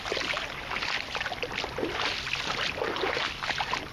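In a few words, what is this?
creek water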